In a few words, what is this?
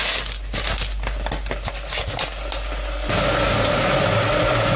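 pouring rice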